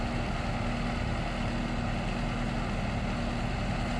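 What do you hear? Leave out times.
Heavy diesel engine idling steadily, with an even, unchanging low tone.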